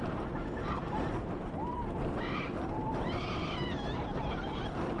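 Vekoma suspended swinging coaster in motion: a steady rush of wind and rumbling train and track while it swings through the turns. Riders' voices cry out a few times around the middle.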